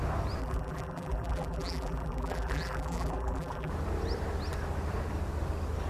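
Outdoor background: a steady low rumble with a small bird's short rising chirp repeating every second or so.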